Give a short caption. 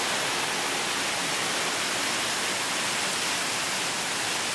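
Waterfall rushing: water falling from height and splashing onto rocks, a steady, even hiss.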